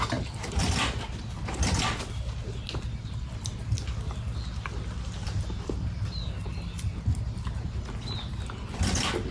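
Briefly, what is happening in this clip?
Dog chewing and smacking while eating.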